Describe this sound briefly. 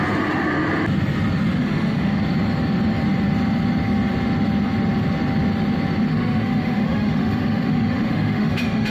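Commercial gas wok burner running with a loud, steady low rush, with vegetables sizzling in the hot wok.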